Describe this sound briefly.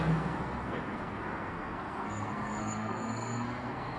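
City road traffic: cars running past on the street alongside.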